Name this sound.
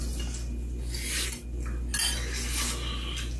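cutlery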